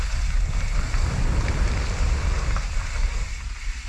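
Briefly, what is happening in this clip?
Wind rushing over a GoPro action camera's microphone during a mountain bike descent of a wet, muddy trail, with a continuous low rumble from the bike over the ground.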